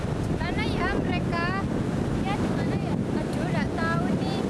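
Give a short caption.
Wind buffeting the camera microphone in a steady, heavy rumble, with girls' voices talking underneath it at times.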